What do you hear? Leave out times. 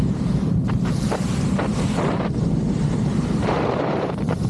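Wind buffeting the action camera's microphone with a heavy rumble, over the hiss and scrape of a snowboard carving across snow, the hiss swelling and fading from turn to turn.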